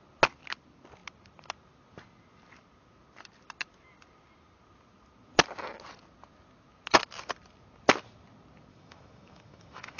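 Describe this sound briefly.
Sneakers stomping a 1:18 scale model toy car into soft dirt: its body and parts crack and snap under each stomp, with softer crunching in between.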